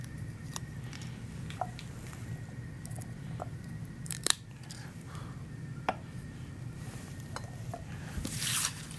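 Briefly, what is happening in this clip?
Hands working with glass candle cylinders and adhesive tabs: scattered light taps and clicks of glass on metal and wood.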